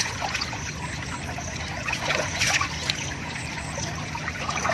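Shallow muddy paddy water sloshing and trickling as hands grope through it and legs wade, with a few small splashes, one about halfway through and more near the end.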